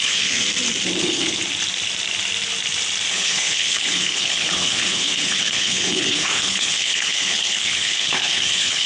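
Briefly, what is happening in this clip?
A spiced curry is stirred with a spatula in a kadai over a softer sizzle, with scattered scraping clicks.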